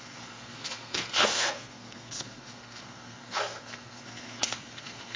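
Disposable gloves being pulled on: a few short rustling swishes, the loudest about one and a half seconds in, and a light snap about three-quarters of the way through, over a steady low electrical hum.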